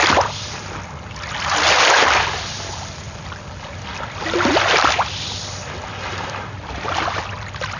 Southampton, NY, USA - Shoreline of the Bay
Recording of the beach shore at Elizabeth Morton Park.